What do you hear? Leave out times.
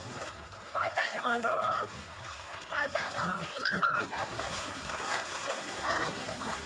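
Muddy floodwater splashing as people wade and push a bamboo raft through it, with children's voices calling and chattering over the water.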